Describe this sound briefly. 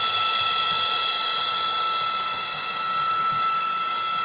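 PIKO ICE 4 H0 model train's sound decoder playing a steady, high-pitched electric whine of the ICE 4's drive, holding one pitch.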